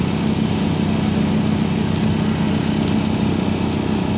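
Small engine running steadily at a constant speed, an even low hum that neither rises nor falls.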